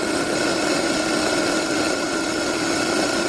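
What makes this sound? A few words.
milling machine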